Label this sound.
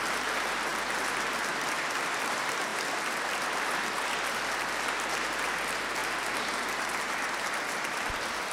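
applause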